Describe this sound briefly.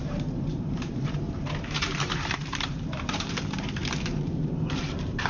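Broken wooden boards being pushed and shifted in a doorway: a string of irregular cracking and scraping noises over a steady low hum.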